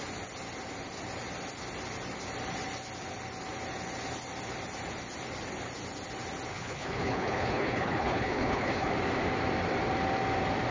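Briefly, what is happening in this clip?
Gravity-feed paint spray gun hissing steadily with compressed air as it lays clear coat on a car bumper.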